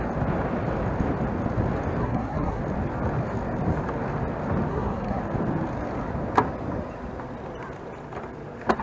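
Wind rushing over the microphone and road noise from a bicycle riding along a city bikeway, easing a little in the last few seconds, with two sharp clicks about six and a half and eight and a half seconds in.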